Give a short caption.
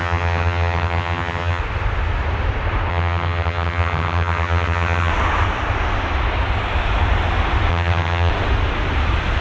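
Twin Rolls-Royce Trent 700 turbofans of an Airbus A330-300 running at takeoff thrust during the takeoff roll. The noise is a loud, steady rush with a deep rumble and eases slightly as the jet moves away.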